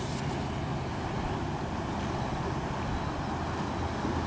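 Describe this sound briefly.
Steady background noise: an even hiss with a low hum underneath, holding level throughout with no distinct events.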